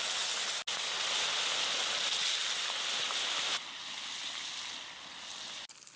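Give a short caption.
Whole red-chilli-marinated fish deep-frying in hot oil in a kadhai.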